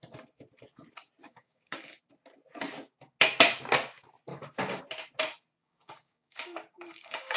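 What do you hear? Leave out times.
Hands opening a sealed Upper Deck Premier hockey card box and handling the cards: a string of short crinkles, tears and clicks of cardboard and wrapper.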